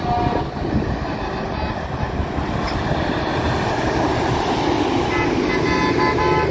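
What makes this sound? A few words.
truck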